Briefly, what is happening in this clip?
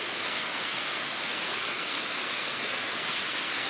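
Mountain stream rushing over rocks and small cascades: a steady wash of water with no let-up.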